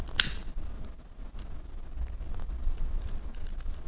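A handheld lighter being clicked to light a candle: one sharp click about half a second in, then several fainter clicks, over a low rumble.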